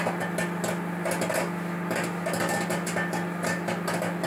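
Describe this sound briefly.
Friac microwave oven running with a steady hum while popcorn in a microwave popcorn bag pops inside.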